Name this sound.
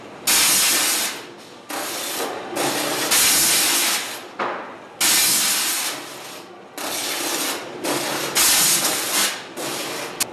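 water-jet cutter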